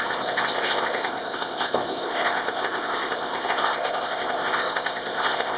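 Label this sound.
ball mill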